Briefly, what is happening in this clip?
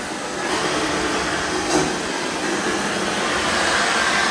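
AGARO Primo 1400-watt bagless canister vacuum cleaner running steadily, sucking up scattered debris through its floor brush. Its noise jumps in loudness and tone several times.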